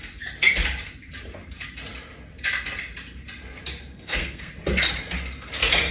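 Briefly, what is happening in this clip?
Metal clips and hardware on wooden latch bars and resistance bands clinking and clattering as they are handled and hung on a wall rack, in several short bursts.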